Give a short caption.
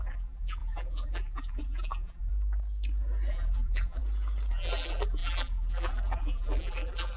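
Close-up mouth sounds of chewing and crunching a mouthful of stir-fried instant noodles and papaya salad.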